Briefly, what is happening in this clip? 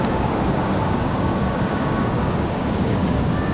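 Steady rushing of river water, with a faint tick or two.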